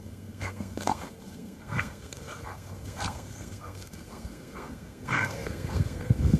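Yellow Labrador and Belgian malinois/Czech shepherd mix play-fighting: short yips and grunts from about half a second in, then louder, low growling and scuffling from about five and a half seconds in.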